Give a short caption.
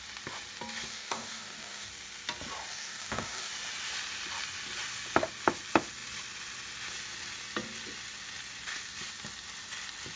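Ground turkey frying in a pan with a steady sizzle while a wooden spoon stirs and scrapes through the meat, knocking against the pan now and then.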